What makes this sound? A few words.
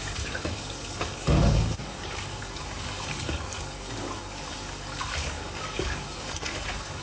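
dishwashing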